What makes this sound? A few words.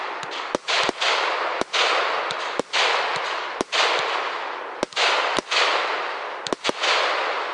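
fireworks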